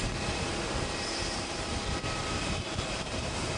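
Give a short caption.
Boeing 767-300 airliner's twin jet engines at takeoff climb power, a loud low rumble that swells and fades unevenly as the plane climbs away.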